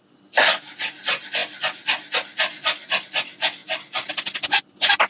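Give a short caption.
Kitchen knife chopping scallions on a wooden cutting board.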